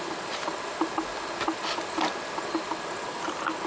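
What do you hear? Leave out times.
A small DC motor driving a larger 12 V DC motor as a generator runs faintly, a light steady whine with soft, evenly repeating ticks.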